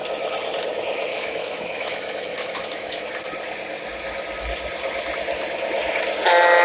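Lionel O gauge model trains running on the layout: a steady motor whir and wheel rumble. About six seconds in comes a short, loud horn blast, most likely from the sound system of the Santa Fe warbonnet diesel locomotive.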